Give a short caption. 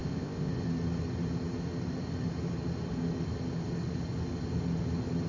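ATR 72's twin turboprop engines and propellers running at taxi power, heard from inside the cabin: a steady, loud drone made of several low hums with a thin high tone above.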